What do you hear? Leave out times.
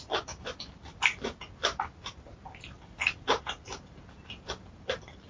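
Close-miked eating sounds of spicy kimchi bibimbap: many short wet chewing clicks and lip smacks.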